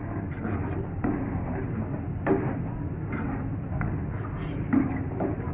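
A spatula stirring a thick tomato and spice masala in a nonstick pot, with scattered clicks and scrapes as it knocks against and drags along the pot, the clearest about halfway through and near the end.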